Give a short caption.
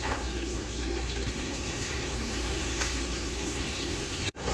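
Butter sizzling as it melts and heats in a frying pan on medium heat: a steady hiss with scattered small pops.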